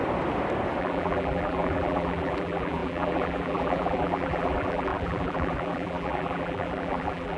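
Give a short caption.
Class 66 two-stroke V12 diesel locomotive approaching at the head of a container train.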